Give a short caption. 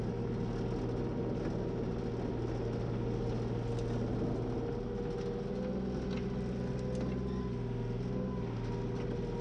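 Takeuchi mini excavator's diesel engine running steadily while the boom and bucket are worked, its pitch dipping and recovering several times as the load changes.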